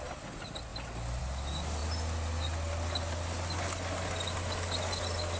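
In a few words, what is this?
bulldozer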